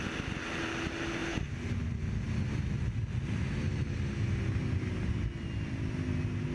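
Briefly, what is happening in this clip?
Ducati 1098's L-twin engine running hard, its pitch rising and falling again and again as the rider accelerates, shifts and shuts off.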